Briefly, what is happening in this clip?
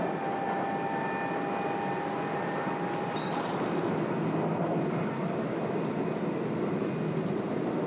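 Kintetsu 1031 series electric train running at speed, with a steady rumble of wheels on rail.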